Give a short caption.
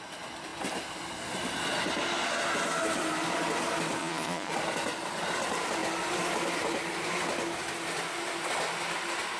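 JR 211 series electric train, six cars with four motored, passing close by while accelerating.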